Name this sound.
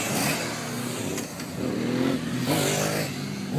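motorcycle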